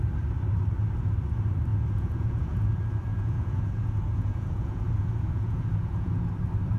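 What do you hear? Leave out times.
Steady low rumble of road and engine noise inside a moving car on a wet highway.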